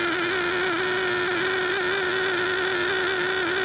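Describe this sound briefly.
OS Max R21 3.5 cc nitro engine in an RC car running steadily and loudly during break-in on its very rich factory carburettor setting.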